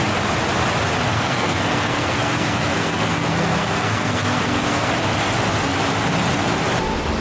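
Steady rush of river water spilling over a weir at an irrigation intake. It turns duller near the end.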